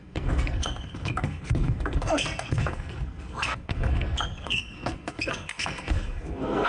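Table tennis rally: sharp clicks of the ball off the bats and the table, with players' shoes squeaking on the court floor. Near the end the point is won and a crowd's cheering swells.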